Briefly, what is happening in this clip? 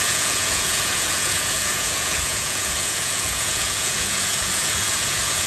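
Diced chicken breast sizzling steadily in oil in a pan, the spices just mixed in, while the juices the meat has released are still cooking off.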